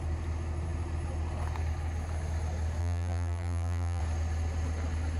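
Steady low drone of an idling engine, running evenly with no change in pitch.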